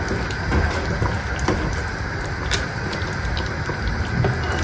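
Slotted spatula stirring chicken pieces in a thick yogurt-and-cream tomato sauce simmering in a pot: faint soft scrapes with scattered small ticks and wet pops.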